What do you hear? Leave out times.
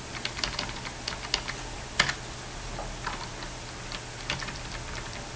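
Computer keyboard being typed on: scattered, irregular keystrokes, over a steady low hum.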